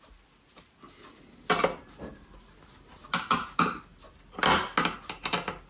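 Small screwdriver and screws clicking and scraping against a metal laptop drive caddy as it is screwed onto a 2.5-inch SSD: scattered sharp clicks and taps, the loudest about four and a half seconds in.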